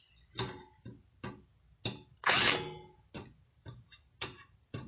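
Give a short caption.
Power drill backing out the screws that hold a fan motor to its frame.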